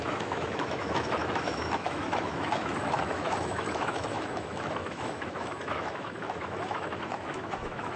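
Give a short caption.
Horse-drawn street traffic.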